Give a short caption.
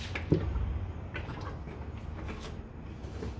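Cooking oil poured into an empty aluminium pot on a gas stove. It is faint, over a steady low hum.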